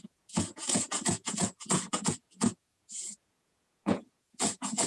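Knife rough-chopping fresh cilantro on a cutting board: quick runs of chops at about four a second, stopping for a little over a second and starting again near the end.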